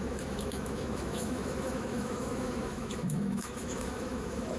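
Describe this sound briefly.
Honeybee colony humming steadily as a frame covered in bees is lifted from an open hive.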